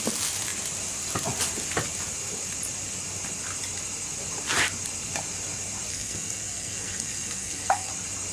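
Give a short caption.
Greens frying in a pan over an open wood fire: a steady sizzle and hiss throughout.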